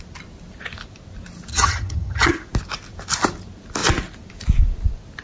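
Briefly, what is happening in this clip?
Glossy slime with small beads mixed in being squished, stretched and kneaded by hand: irregular sticky squelches and crackles, bunched in busier runs with short quieter gaps.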